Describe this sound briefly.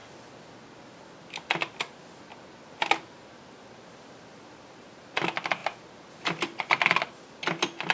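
Typing on the Epson HX-20 portable computer's keyboard.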